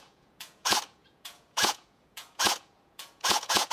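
E&L AKM airsoft electric rifle firing on semi-automatic: four single shots about a second apart, then a quicker string of shots near the end. A fainter tap follows each single shot about half a second later.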